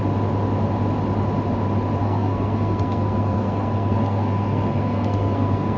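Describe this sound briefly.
Steady hiss and low hum of room noise, with a faint steady high tone above it and a few faint clicks.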